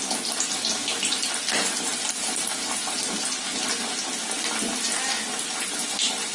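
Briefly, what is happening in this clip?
Whole quail deep-frying in hot oil in a wok: a steady sizzle with scattered pops and crackles.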